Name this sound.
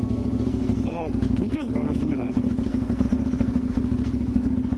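motorcycle engine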